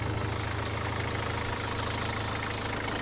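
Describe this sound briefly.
Thomas 173HL skid steer engine running steadily.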